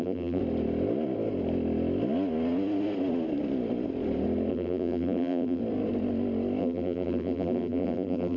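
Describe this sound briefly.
Dirt bike engine running under load, its pitch rising and falling again and again as the throttle is worked.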